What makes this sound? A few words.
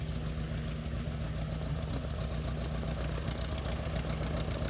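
airplane engine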